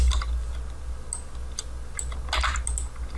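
Computer keyboard typing: a scattering of irregular, fairly light keystrokes over a faint low steady hum.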